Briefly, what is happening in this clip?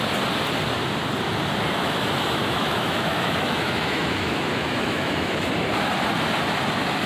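Sea surf breaking and washing up a sandy beach, with wind buffeting the microphone.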